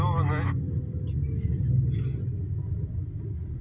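Steady low rumble of a sightseeing bus's engine and tyres, heard on board while it drives, after a voice trails off about half a second in.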